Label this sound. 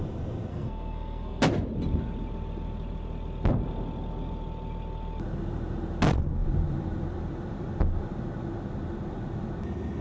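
gunfire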